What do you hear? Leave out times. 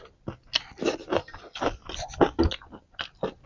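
Close-miked chewing of a mouthful of fresh lettuce leaf and rice: wet, crunchy crackles in quick, irregular succession.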